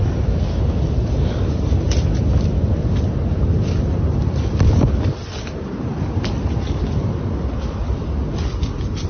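Wind rumbling on the microphone while walking through brush, with scattered crackles and snaps of footsteps and vegetation, and a single sharp knock about four and a half seconds in.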